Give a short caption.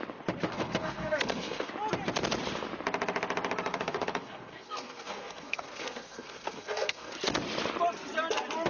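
Automatic weapons fire in a firefight: repeated bursts of rapid machine-gun fire with short gaps between them, going on through the whole stretch.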